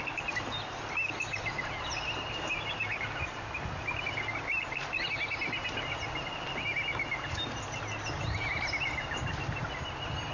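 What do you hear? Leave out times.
Birds chirping and singing in short, high, repeated phrases, over a steady wash of wind and lapping water.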